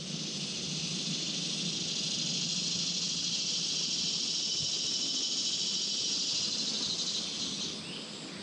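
Insects in the trees buzzing in a steady, high-pitched drone that swells slowly and then fades out about seven and a half seconds in.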